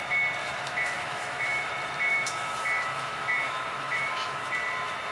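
Model railroad freight cars rolling past on the track, with a regular rhythm of about three beats every two seconds and a steady high-pitched whine.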